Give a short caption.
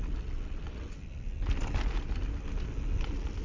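Mountain bike ridden fast down a dirt jump trail: wind rumbling on the action camera's microphone over the noise of tyres on dirt and the bike rattling.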